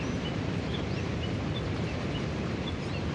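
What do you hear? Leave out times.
Waterfall and river rapids rushing, a loud, steady roar of water. Many small bird chirps sound high over the water.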